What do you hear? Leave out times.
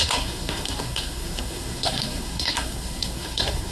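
Irregular light clicks of a computer mouse and keyboard, some in quick pairs, over a faint low hum.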